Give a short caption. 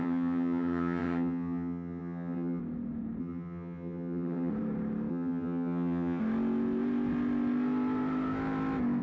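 Street stock race car's engine at racing speed, heard from inside the cockpit.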